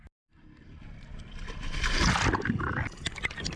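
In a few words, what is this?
water splash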